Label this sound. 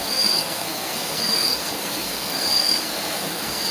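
animal call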